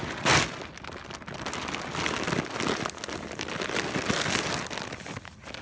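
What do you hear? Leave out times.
Rustling and rubbing from the camera being handled and moved about.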